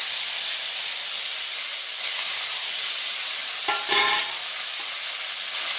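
Chopped onion, capsicum and spring onion sizzling steadily in hot oil in a steel wok on full flame, with a brief metallic scrape of stirring against the pan about four seconds in.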